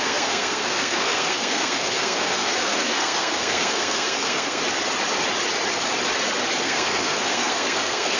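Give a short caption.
Rain falling steadily, an even hiss without let-up.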